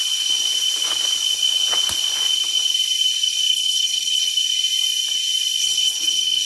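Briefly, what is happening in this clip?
Insects droning in one unbroken, steady high-pitched tone.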